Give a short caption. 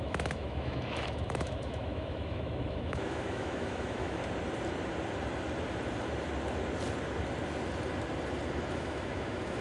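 Steady road and engine noise inside a car's cabin while driving.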